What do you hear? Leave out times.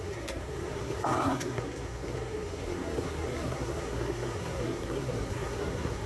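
Steady low rumble of a running vehicle engine, with a few light clicks and a short rustle as loose wiring and cable ties are handled under the dashboard.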